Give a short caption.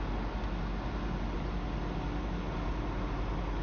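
Semi truck's diesel engine running at low speed while the rig reverses toward a loading dock.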